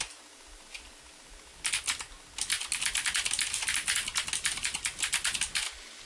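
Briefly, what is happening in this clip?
Typing on a computer keyboard.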